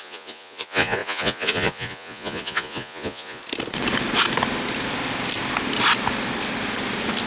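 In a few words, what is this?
car horn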